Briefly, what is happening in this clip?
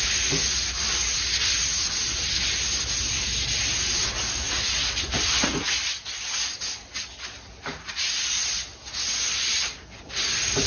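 Hand rubbing over the wooden top of a cedar chest.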